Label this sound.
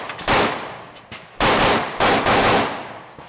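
pistol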